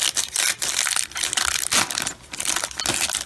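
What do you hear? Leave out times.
Plastic wrapper of a 1989 NBA Hoops basketball card pack being torn open and crinkled by hand: a run of ripping and crackling with many sharp crackles.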